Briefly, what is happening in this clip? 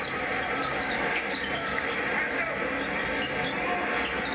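Basketball game broadcast sound: a ball being dribbled on a hardwood court over a steady wash of arena noise.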